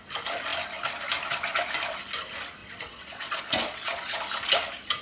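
Whisk stirring milk and flour in a stainless steel saucepan: the liquid sloshes, with repeated light clicks and scrapes of the whisk against the pan. The white sauce is heating and has not yet come to the boil.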